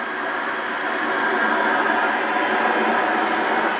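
Shortwave receiver's audio on the 10 m AM band: a steady hiss of band noise and static with no voice coming through, rising in level at the start.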